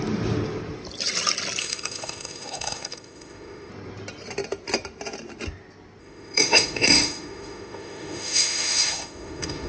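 Buttermilk and chopped banana stem pieces being poured and splashing into a pressure cooker in two short spells, with a quick cluster of sharp metal clinks midway, the loudest sounds, as the cooker and its lid are handled.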